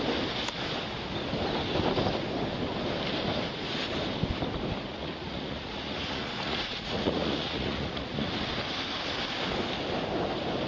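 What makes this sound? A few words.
wind and water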